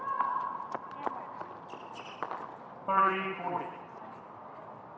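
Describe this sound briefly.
Hard-court tennis doubles rally.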